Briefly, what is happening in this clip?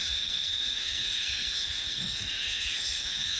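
Insects singing: a steady, high-pitched drone that holds evenly throughout. Soft footfalls sound on the dirt trail underneath.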